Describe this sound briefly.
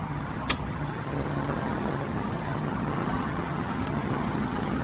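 A golf wedge striking a ball out of thick rough.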